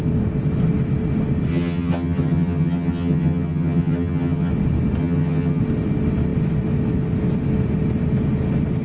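Steady cabin noise of an Airbus A350-900 taxiing: a low rumble with a steady hum over it. A faint click comes about one and a half seconds in.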